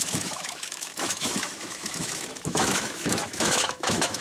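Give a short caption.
An alligator gar hauled over the side of a boat, splashing and thrashing, with repeated knocks and thumps against the hull.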